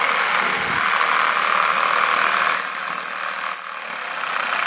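Compressed air hissing steadily from a loose air line fed by a small compressor. About three seconds in the hiss drops, with a few handling clicks as the line is brought to the locomotive's air intake, then it resumes more quietly.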